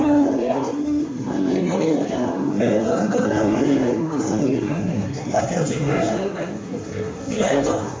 tondatei.de: aquarium colonia st. jordi